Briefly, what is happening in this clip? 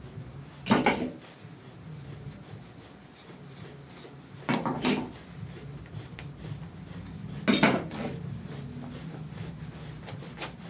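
Grooming comb and brush rasping through a dog's matted curly coat, with grooming tools clattering against the table a few times.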